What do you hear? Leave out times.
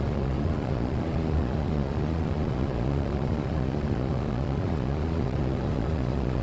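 Steady cabin drone of a Cessna Grand Caravan's single turboprop engine and propeller in flight, heard from inside the cockpit, deep and even with a faint steady hum.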